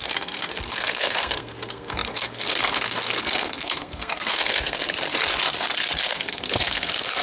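A thin paper envelope being handled and pried open by hand, its paper rustling and crinkling in irregular bursts that get busier in the second half.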